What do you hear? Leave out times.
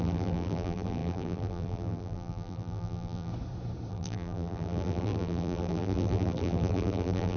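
LaserWash 360 touchless automatic car wash spraying water over the car, heard from inside the cabin.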